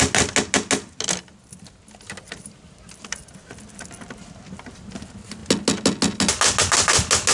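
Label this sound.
tool strikes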